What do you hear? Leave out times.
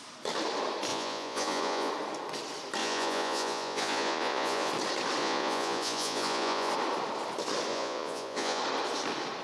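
Tennis ball struck by racket during an indoor rally, the hits sharp and echoing.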